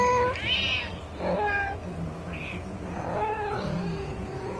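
Domestic cats meowing for food: about four meows with short gaps, the first long and loudest, the later ones shorter and fainter.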